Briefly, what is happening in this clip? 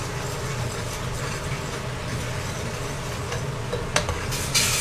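Thickened plum sauce bubbling in a wok as a metal ladle stirs it, over a steady low hum.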